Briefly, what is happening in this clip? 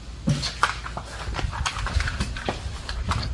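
Footsteps and handling noise as the recording device is carried out onto a concrete driveway: a few light clicks.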